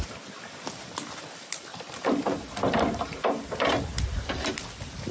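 Steel traps and their chains clanking in a run of irregular knocks and clinks as they are handled and loaded into the dye pot.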